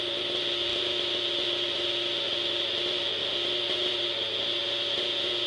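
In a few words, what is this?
model engine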